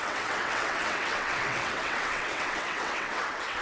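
Audience applauding: a dense, loud round of clapping that holds steady.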